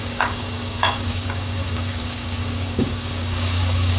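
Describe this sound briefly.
Diced red onion sizzling in hot oil in a pre-heated pot. A wooden spoon knocks and scrapes against the bowl and the pot as the onion is tipped in and stirred.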